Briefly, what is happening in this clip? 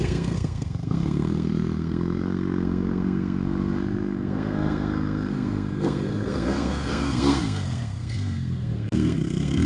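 Motocross dirt bike engines revving up and down over and over as the riders work the throttle through the jumps and turns. The sound changes abruptly a few times.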